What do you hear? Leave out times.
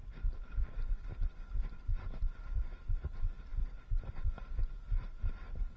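Irregular low thudding and rumble from a bike-mounted action camera jolted as a mountain bike is pushed uphill over rough forest ground.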